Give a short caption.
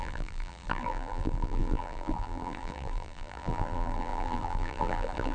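Underwater ambience picked up by a submerged camera: a constant low rumble of water with a steady hum and many small scattered clicks and crackles.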